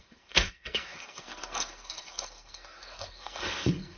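Handling noises on a wooden cabinet top: a sharp knock about half a second in, then hands rubbing and scraping across the board, with a low thump near the end.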